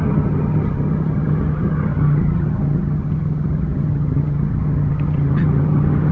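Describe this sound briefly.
Motor scooter being ridden along a road: a steady, low engine hum with road noise.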